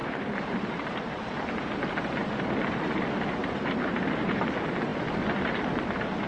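Fire hoses spraying water onto burning wreckage, with the fire crackling: a steady rushing hiss flecked with small crackles.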